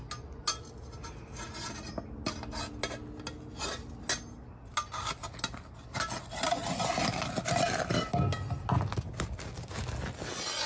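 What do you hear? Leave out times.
Metal spatula scraping around the sides and under a deep dish pizza in a cast iron skillet, loosening baked-on cheese so the pizza comes out without sticking. The scraping is broken by clicks of metal on the iron pan.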